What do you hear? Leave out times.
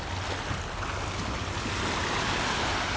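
Small sea waves washing onto a sandy, rocky shore in a steady hiss, with a steady low rumble of wind on the microphone underneath.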